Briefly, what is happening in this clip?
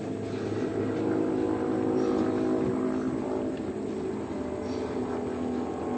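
Chicken and vegetable soup heating in a wok on the stove, coming back to the boil: a steady hum.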